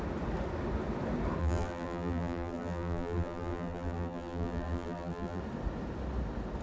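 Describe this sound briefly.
Steady in-cabin noise of a 1964 Ford Thunderbird convertible cruising at about 70 mph: a low, even rumble of road, wind and engine.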